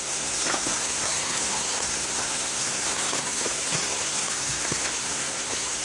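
Steady rush of a creek in flood and of water running down a plastic-lined wooden flume, an even hiss with scattered faint ticks.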